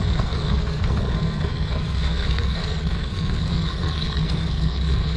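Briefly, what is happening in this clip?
Wind buffeting the microphone of a camera on a moving bicycle: a steady low rumble mixed with tyre noise.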